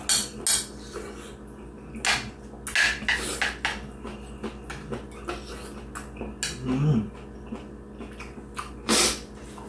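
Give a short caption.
Metal spoon clinking and scraping against a ceramic bowl of stew and rice, with chewing and breathing between spoonfuls.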